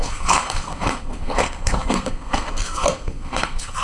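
Close-miked chewing of a mouthful of frozen yellow ice cream, crisp crunches coming about twice a second.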